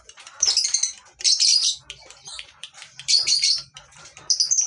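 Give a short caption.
Many caged lovebirds chattering and trilling together, a dense high-pitched twittering that comes in quick bursts with short breaks between.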